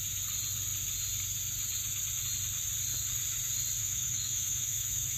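Chorus of insects making a steady, high-pitched drone.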